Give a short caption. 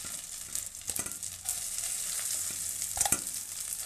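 Fried silver carp steaks sizzling in hot oil in a non-stick wok, with a few knocks and scrapes of a spatula against the pan as the fried pieces are lifted out.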